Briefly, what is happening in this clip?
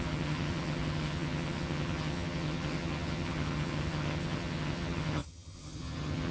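Yamaha TDM900 parallel-twin, fitted with Over aftermarket exhausts and a tuning kit, idling steadily on a dyno.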